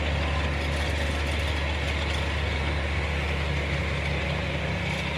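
Locomotive engine idling steadily: a low, even hum.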